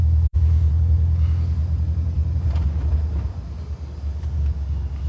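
Low, steady rumble of a moving pickup truck, engine and road noise heard from inside the cab, easing a little in the second half. The sound cuts out for a split second about half a second in.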